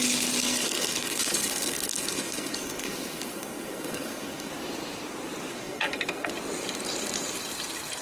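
Steak sizzling in a small camping frying pan on a gas canister stove, the sizzle slowly dying away as the meat is lifted out onto a plate. A few sharp clinks of a utensil about six seconds in.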